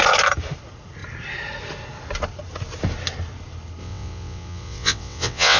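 Small metal parts clinking and rattling as they are handled: a short jangle right at the start, a few light clicks through the middle, and another brief rattle near the end.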